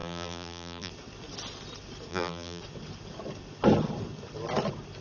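A few scattered knocks and thumps over a steady hiss, the loudest just before four seconds in.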